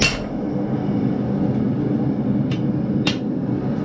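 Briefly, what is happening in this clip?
Blacksmith's hammer striking a red-hot half-inch steel bar on the anvil, bending and rounding a curl.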